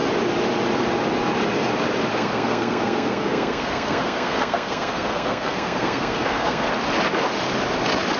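Outboard-powered center-console boats running fast through choppy inlet water, with the engines' steady note under the rush of spray and waves. Wind buffets the microphone.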